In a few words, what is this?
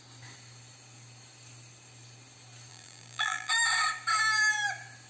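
rooster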